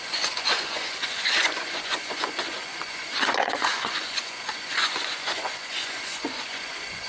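Thin paper pages of a paperback colouring book being turned by hand: scattered soft rustles, with one louder page turn about three and a half seconds in.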